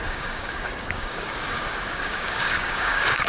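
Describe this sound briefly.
Shallow water washing over sand right at the microphone, trickling and gurgling.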